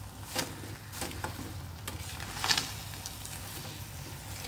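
Spatula stirring grated carrot and sugar in a kadai: irregular scraping strokes against the pan, the loudest a little past halfway, over a faint sizzle. The sugar has just gone in and is melting into the carrot.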